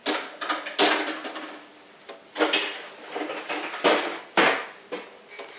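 Knocks and clattering bumps of hard objects being handled close by, about half a dozen at irregular intervals, the loudest about one and four and a half seconds in.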